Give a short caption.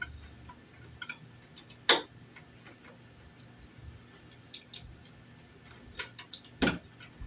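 Hand tools and electrical wires being worked at a wall electrical box, making about a dozen short, sharp clicks and taps at irregular intervals. A faint steady hum runs underneath.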